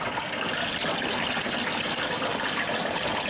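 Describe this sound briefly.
A stream of water pouring from an outlet into a turtle pond, a steady splashing with no change.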